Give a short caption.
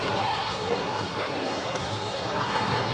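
Basketball game in a large, echoing gym: a ball bouncing as it is dribbled, shoes and footfalls on the hardwood, and indistinct voices from the court and benches.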